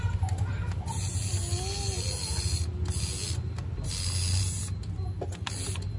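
Toyota Kijang Kapsul power window motor, fitted with new carbon brushes, driving the bare window regulator up and down through its freshly greased sector gear with a steady hum. Its high whir drops out briefly a few times near the middle.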